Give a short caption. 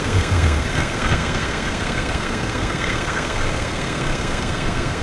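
Steady rolling noise of a fat bike riding a dirt forest trail: the tyres on the dirt and wind on the microphone.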